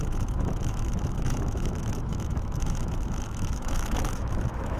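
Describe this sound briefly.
A motor vehicle's engine running on the move, with road and wind noise heavy on the camera's microphone.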